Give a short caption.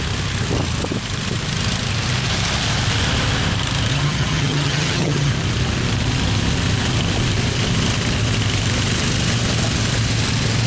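Quad bike (ATV) engines running steadily as the machines wade through a shallow river.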